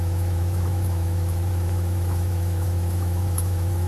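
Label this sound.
hum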